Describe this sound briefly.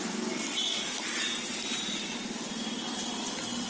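Street traffic: motor vehicle engines running as a steady drone.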